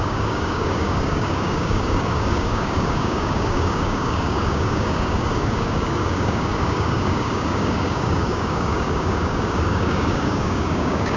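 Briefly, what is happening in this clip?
Steady rush of a river running over rocks and a low weir.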